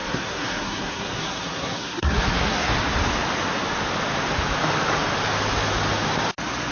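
Steady outdoor traffic noise from a nearby road, with wind rumbling on the microphone. The low rumble grows heavier about two and a half seconds in, and the sound cuts out for an instant near the end.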